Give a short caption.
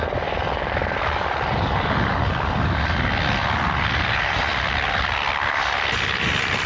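Light helicopter's rotor and turbine running while it manoeuvres.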